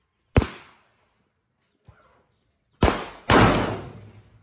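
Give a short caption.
Gunshots from an XM177E2 clone carbine with a 12.5-inch barrel and a pinned and welded moderator, firing 5.56 mm rounds.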